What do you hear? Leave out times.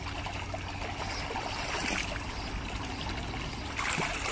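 Swimming-pool water sloshing and trickling as a child swims underwater between a standing man's legs.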